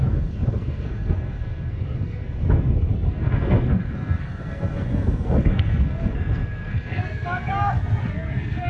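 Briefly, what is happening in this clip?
ATV engine running as it rides a muddy trail, a steady low rumble, with wind buffeting the microphone.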